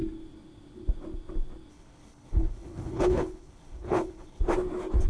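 Handling noise close to the microphone: a string of knocks and rustles, about half a dozen, over a steady low hum.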